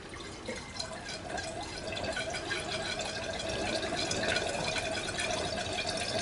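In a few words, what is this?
pouring water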